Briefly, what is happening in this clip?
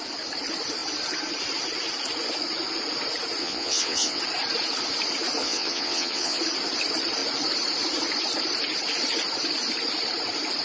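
Nature-sound background of crickets chirping steadily over a trickling stream, with a few faint brief clicks scattered through.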